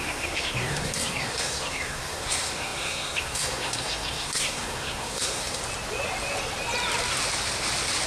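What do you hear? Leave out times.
Songbirds singing: repeated rapid trills and short downslurred chirps over a steady background hiss, with scattered sharp ticks.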